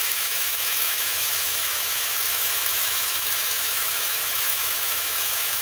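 Sliced chicken frying in oil in a nonstick pan: a steady sizzle.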